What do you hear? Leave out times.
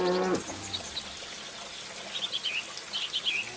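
Cattle mooing.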